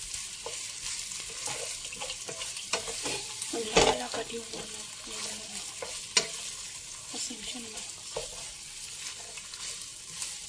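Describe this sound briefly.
Chicken wings sizzling in oil in a non-stick wok, with a wooden spatula stirring and scraping them and clicking against the pan.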